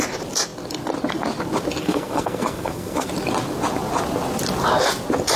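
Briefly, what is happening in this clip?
Close-miked mouth sounds of eating soft cream cake from a spoon: many quick, irregular wet clicks and smacks of lips and tongue while chewing.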